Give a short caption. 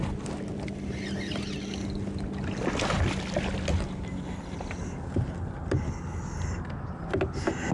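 Knocks and clatter of a fishing rod and gear being handled on a plastic kayak.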